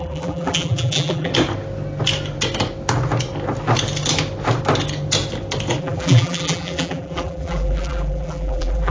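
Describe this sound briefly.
Irregular light metallic clicks and ticks from a hand driver turning the crankcase bolts on a small two-stroke outboard block, as the bolts are run down by hand to pull the crankcase halves together.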